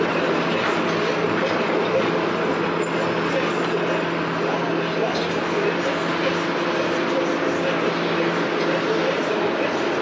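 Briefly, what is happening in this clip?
A long freight train of autorack cars rolling past, with a continuous rumble and rattle of wheels on rail. A few faint held tones come and go over it.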